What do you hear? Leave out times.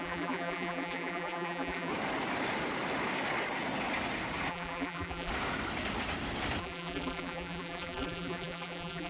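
A diesel locomotive hauling a container freight train approaches with a steady engine hum.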